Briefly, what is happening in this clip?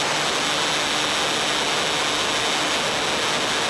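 RC model plane in flight, heard from its onboard camera: a steady motor and propeller drone under heavy wind rush.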